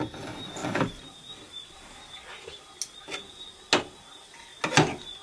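Scattered knocks and clinks of kitchen utensils being handled, a few at a time, the loudest pair about four and a half seconds in, over a faint steady high-pitched tone.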